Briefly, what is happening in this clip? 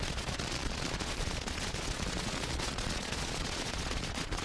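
Loud, steady wind rush buffeting the microphone of a land speed race car slowing down under its deployed drag parachute after a top-speed run on a dry lakebed.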